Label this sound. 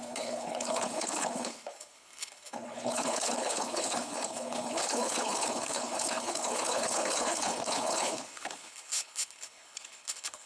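sewing machine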